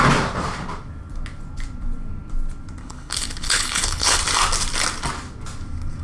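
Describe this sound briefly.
Foil wrapper of a 2020-21 Upper Deck Metal Universe hockey card pack being torn open and crinkled by hand, in irregular rustles and rips, along with cards being handled and sorted.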